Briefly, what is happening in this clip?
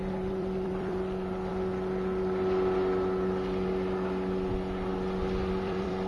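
Suzuki DT 9.9 two-stroke outboard motor running at speed on a planing inflatable boat, holding one steady pitch.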